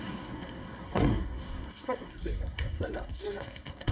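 A car door on a Mitsubishi Shogun 4x4 shut once with a single loud thud about a second in. Quieter voice-like sounds follow.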